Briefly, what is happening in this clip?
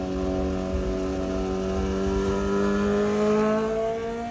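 BMW S1000RR inline-four running through an Arrow titanium full exhaust at road speed.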